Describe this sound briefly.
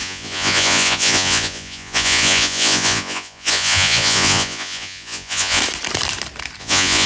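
Small clear plastic zip-lock bags of diamond painting drills crinkling as they are handled and turned in the hands, in a series of bursts with short pauses.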